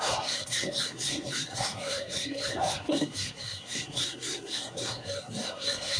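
Wooden rolling pin rolling paratha dough back and forth on a floured stone counter: a soft, quick rhythmic rubbing of several strokes a second. A single sharp knock about a third of the way in.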